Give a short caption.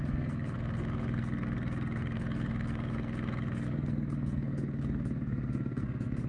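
Single-cylinder diesel engine of a two-wheel walking tractor running under load, pulling a trailer of rice sacks through sticky mud, with a rapid, even firing clatter. Its note shifts a few times.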